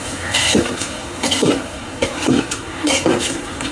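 Stainless steel serving plate clattering and knocking as paper bowls of rice are set on and lifted off it: a series of short clanks, roughly one a second.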